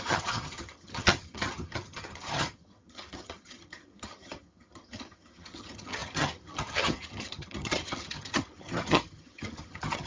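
Large cardboard box being pushed, slid and tipped on the floor: irregular scraping, knocks and rustling of cardboard.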